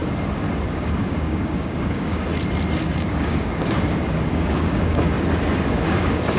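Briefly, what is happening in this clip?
Alco RS-1 diesel-electric locomotive passing with its train.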